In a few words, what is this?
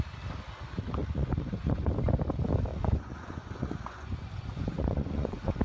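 wind noise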